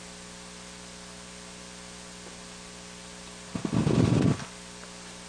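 Steady electrical mains hum through a pause in speech, with a brief low muffled sound a little under four seconds in.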